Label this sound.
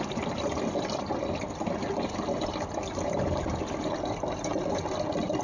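pouring water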